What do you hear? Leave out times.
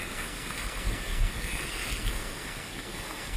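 Water swishing as someone wades through shallow river water, with a few irregular low bumps on the microphone.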